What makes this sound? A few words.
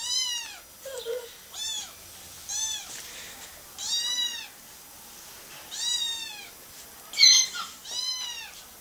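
cat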